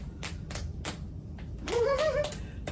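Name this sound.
taps and laughter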